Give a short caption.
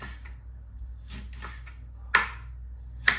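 Knife chopping on a cutting board.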